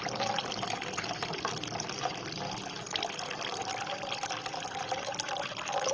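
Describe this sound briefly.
Water running steadily into a vessel, with a gurgle that wavers in pitch throughout.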